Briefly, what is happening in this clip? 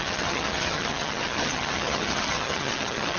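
Gentle rain falling steadily, an even hiss of many drops with no thunder.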